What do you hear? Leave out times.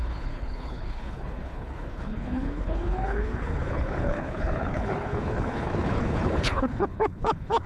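Zero FX electric motorcycle on the move over a wet road: wind rumble on the microphone and tyre hiss.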